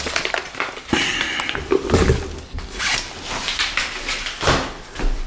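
Rustling and scraping of cardboard and crinkled paper packing fill as a hand rummages in a cardboard shipping box, in short, irregular bursts.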